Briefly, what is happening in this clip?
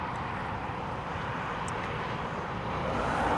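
Motorway traffic passing.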